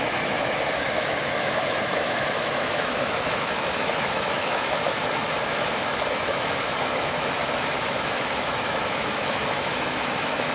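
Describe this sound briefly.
Steady background noise.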